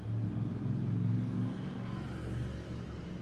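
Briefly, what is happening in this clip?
City street traffic: cars and buses driving past.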